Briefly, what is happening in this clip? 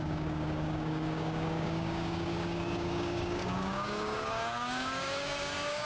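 Turbocharged 2002 Nissan Maxima V6 held at a steady drone while brake-boosting at about 40 mph: throttle open against the brake to build boost.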